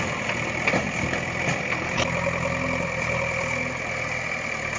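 Engine idling steadily, with a few light clicks over it.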